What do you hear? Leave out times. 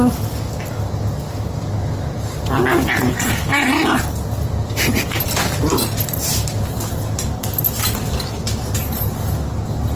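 Small Portuguese Podengo giving a series of short, grumbling play growls, the 'arrr' sound, while mouthing and tugging a plush toy.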